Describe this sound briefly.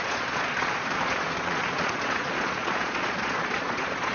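Audience applauding, a dense steady clapping that starts suddenly.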